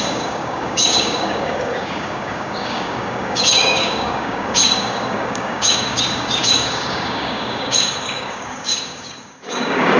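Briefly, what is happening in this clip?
Small songbirds chirping: many short, repeated high chirps over a steady background noise.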